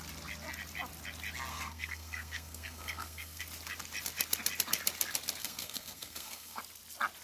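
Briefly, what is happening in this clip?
Flock of domestic ducks quacking and chattering while feeding on wet grass.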